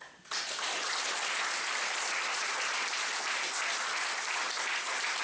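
Audience applauding, starting suddenly about half a second in and going on steadily.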